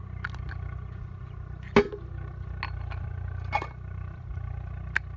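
Ice cube dropped into a stainless steel bowl, one sharp clink about one and a half seconds in, followed by a weaker knock and a thin click. A steady low hum runs underneath.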